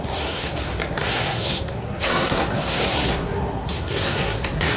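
Long knife drawn in repeated scraping strokes through a yellowfin tuna's skin and flesh, each stroke a hissy scrape with short breaks between them.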